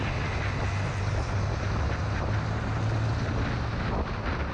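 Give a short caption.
Yamaha Vixion motorcycle engine running steadily at cruising speed, largely covered by heavy wind rush on the helmet camera's microphone.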